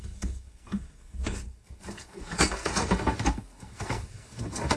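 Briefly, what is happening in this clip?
Ratchet tie-down straps being released from a compressed motorcycle shock absorber spring: a few sharp clicks and knocks from the ratchets over a low rumble.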